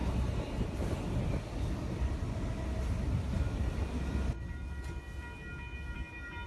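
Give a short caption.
Passenger train running at speed.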